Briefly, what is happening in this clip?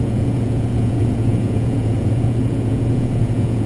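Combine harvester running steadily while shelling corn, heard from inside the cab: a constant low drone.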